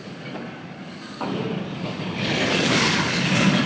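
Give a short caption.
Freight cars rolling past with the rumble and clatter of wheels on rail.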